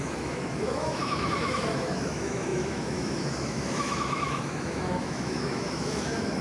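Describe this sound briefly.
Paint spray gun hissing as it sprays a coat onto a panelled door, over a loud steady machine noise.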